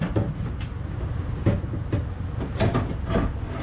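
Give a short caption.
Metal window regulator of a 1999 Ford Ranger knocking, clicking and rattling against the inside of the door shell as it is worked loose and lifted out, with irregular knocks.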